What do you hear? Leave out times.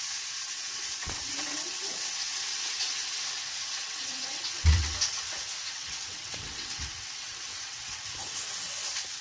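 Thin potato slices sizzling in mustard oil on a hot tawa (flat iron griddle).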